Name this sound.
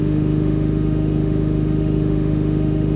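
car exhaust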